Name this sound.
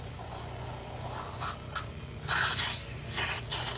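suction machine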